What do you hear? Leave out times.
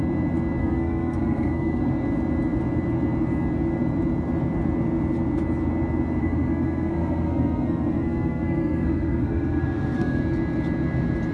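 Jet airliner cabin noise during the climb after takeoff, heard from inside the passenger cabin: a steady low engine and airflow rumble with a few thin, steady high whines over it.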